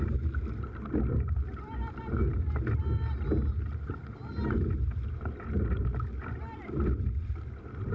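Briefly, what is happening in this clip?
Coxed four-oar rowing boat under way.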